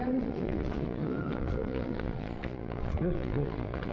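Footsteps going down stairs, with irregular sharp knocks of shoes on the steps, under faint voices.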